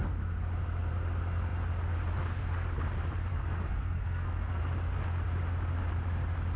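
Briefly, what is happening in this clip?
Wind buffeting a camera microphone with road noise while riding along a street.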